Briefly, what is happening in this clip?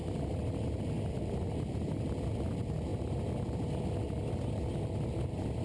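Cruiser motorcycle engines idling and creeping along in slow, stop-and-go traffic, the nearest bike, the one carrying the camera, the loudest: a loud, steady, low pulsing engine sound.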